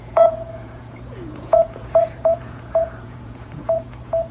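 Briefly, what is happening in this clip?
Samsung Galaxy J3 Orbit smartphone giving seven short beeps at one pitch, irregularly spaced, the first the loudest and starting with a click.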